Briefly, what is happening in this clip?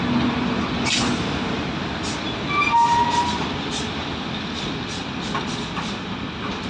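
Electric locomotive hauling a container freight train passing at speed: its rumble and motor hum swell as it approaches.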